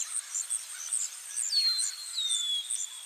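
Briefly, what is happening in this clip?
Nature ambience: insects trilling in a fast, steady pulse.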